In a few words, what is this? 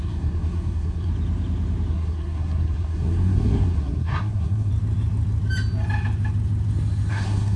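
pickup engine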